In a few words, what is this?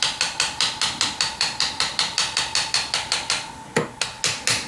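hammer and chisel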